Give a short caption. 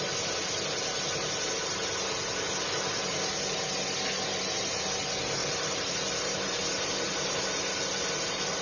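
Grain grinding mill running steadily under load, grinding material: a loud, even rushing whir with a constant hum underneath, unchanging throughout.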